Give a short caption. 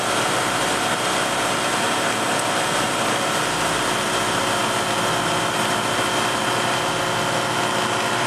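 Pipistrel Sinus motorglider's engine and propeller running steadily in flight, heard from inside the cockpit, with a steady drone of several held tones over a rushing noise.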